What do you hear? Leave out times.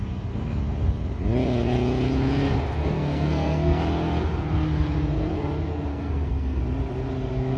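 Triumph Spitfire's four-cylinder engine revving hard on an autocross course.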